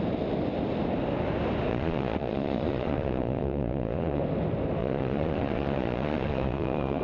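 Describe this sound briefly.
Steady wind rushing over the microphone of a paraglider in flight.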